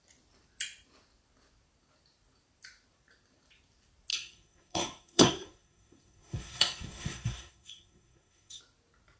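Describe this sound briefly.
Close-up eating sounds of crunchy raw green carabao mango being bitten and chewed, with irregular sharp clicks and clinks of a plate or utensil.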